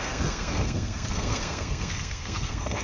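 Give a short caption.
Downhill mountain bike ridden fast down a dirt trail, heard through an action camera's microphone: steady wind rush and tyre noise on dirt, with the bike rattling and knocking continuously over the bumps.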